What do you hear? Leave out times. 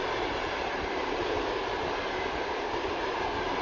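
Passenger train hauled by an EP1M electric locomotive rolling past at speed.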